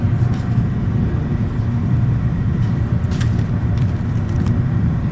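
Steady low background hum, with two brief clicks from a plastic-wrapped cheese pack being handled, a little past the middle and again about a second later.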